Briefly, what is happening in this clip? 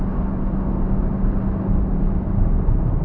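A car being driven, its engine running under steady road and tyre noise.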